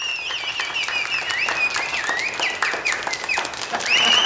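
Celebratory whistling: long high whistles that dip and swoop back up, several overlapping, over dense hand clapping.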